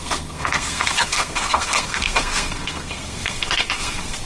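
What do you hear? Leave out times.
A sheet of grid paper being folded and creased by hand on a cutting mat: paper rustling and crinkling in short bursts, with sharp ticks as folds are pressed and smoothed flat. A faint steady low hum runs underneath.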